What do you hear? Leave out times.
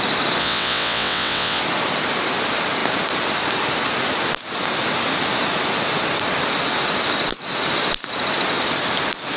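Hardwood campfire crackling, with scattered sharp pops.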